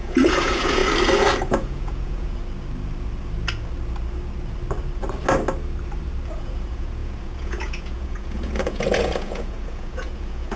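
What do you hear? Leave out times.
Stainless electric kettle being filled from a kitchen tap.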